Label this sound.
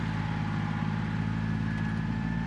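tractor engine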